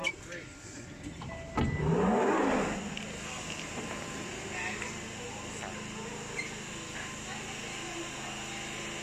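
London Underground train and platform: a knock about one and a half seconds in, then a short rising whine, settling into a steady hum under passenger noise.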